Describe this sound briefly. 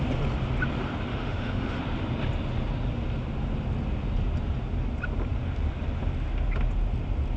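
Steady road noise heard inside a car driving on a wet, slushy highway: tyres hissing through standing water, with a few faint ticks.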